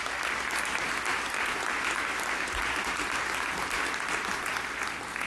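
Audience applauding, a dense patter of many hand claps that eases off slightly near the end.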